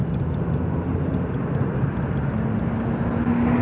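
Steady low rumble of a motor vehicle, with a faint steady hum coming in during the second half.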